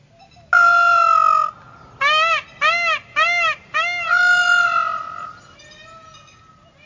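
Indian peafowl (peacock) giving loud calls: one long call, then four short calls in quick succession that each rise and fall, then another long call. Fainter calls follow near the end.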